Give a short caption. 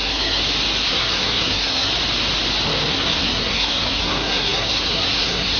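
Shot blasting machine running with a loud, steady hiss and a low hum underneath as steel purlins feed through its rubber-curtained entry.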